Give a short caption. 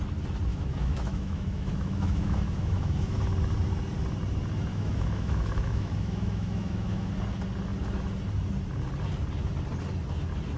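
Ford E-series motorhome engine heard from inside the cab: a low, steady hum while waiting.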